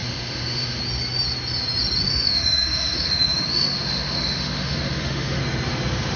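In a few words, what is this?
train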